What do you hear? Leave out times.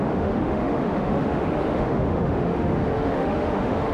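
A SkyCruise 2400 RC model plane in flight, heard from its onboard camera: a loud, steady rush of airflow over the airframe and microphone.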